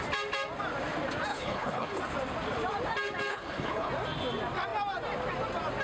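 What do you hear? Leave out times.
Busy roadside street: many people talking over one another, with passing traffic and a few short horn toots.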